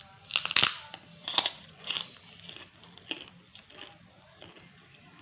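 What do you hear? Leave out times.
Crunchy bites into kerupuk, a puffed Indonesian cracker, and chewing it.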